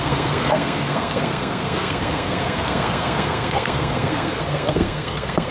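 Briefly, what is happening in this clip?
Steady rushing of a river flowing.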